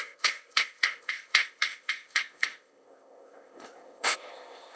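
Kitchen knife slicing a banana on a wooden cutting board: a quick, even run of about ten crisp chops, roughly four a second, that stops near three seconds in. A single louder knock follows about four seconds in.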